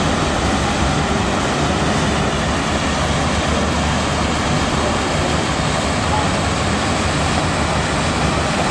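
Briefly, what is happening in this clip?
Road traffic.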